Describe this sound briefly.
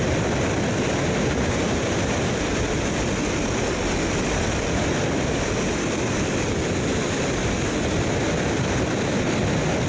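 Loud, steady rush of wind buffeting the microphone of a camera mounted outside a glider in flight, with no engine tone.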